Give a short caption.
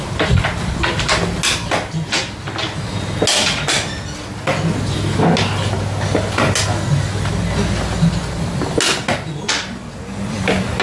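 Xiangqi pieces clacked down and slid on a wooden board, with presses of the chess clock's buttons: a scattered run of sharp, irregular clicks and knocks.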